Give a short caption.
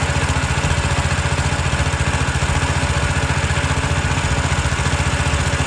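Small engine driving a water pump, running steadily at an even speed as it drains a pond.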